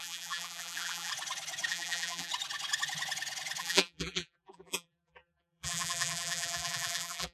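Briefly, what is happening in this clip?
Hacksaw cutting through a glued stack of brass lock levers held in a vise: a rasping in spells.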